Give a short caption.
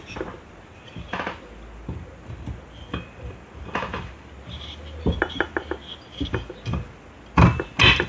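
Irregular clinks, taps and knocks of a finned moped cylinder head being handled and fitted over the cylinder studs onto the engine.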